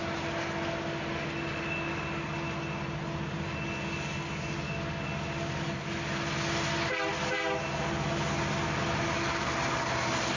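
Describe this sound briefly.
Union Pacific EMD SD70M diesel locomotives working upgrade with a freight train, a steady engine drone that grows as the units approach.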